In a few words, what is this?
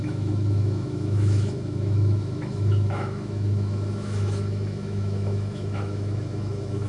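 drinking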